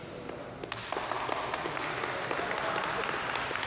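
Audience clapping in a sports hall, building up about a second in into steady applause of many separate claps.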